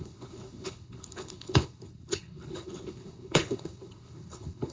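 A shipping package being opened by hand and its packaging handled: rustling and crinkling with a few sharp clicks, the loudest nearly two seconds in and about three and a half seconds in.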